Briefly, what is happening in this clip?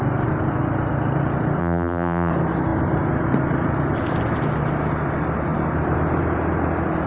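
Motorcycle engine running while riding, with steady wind and road noise.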